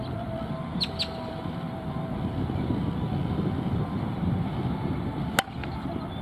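A bat hitting a softball off a batting tee: one sharp crack near the end. Two short bird chirps come about half a second in, over a steady low background rumble.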